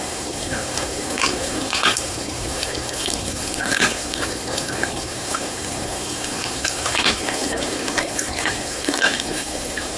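Whippet puppy chewing a raw neck held in a hand, with about half a dozen short, sharp crunches of bone spread irregularly through the gnawing, the loudest about one and a half and three and a half seconds in.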